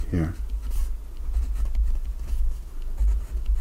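Pen scratching on paper, writing out the entries of a matrix in short strokes, with a low steady hum underneath.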